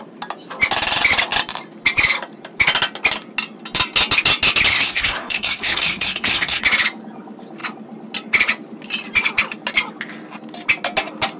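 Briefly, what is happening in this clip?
Claw hammer tapping on the thin sheet-metal panels of a disc player's case, straightening out the bends.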